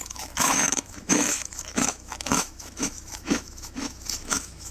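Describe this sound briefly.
Freezer frost crunching as it is bitten and chewed, close to the microphone: a dense run of irregular crisp crunches, broken by two short gaps.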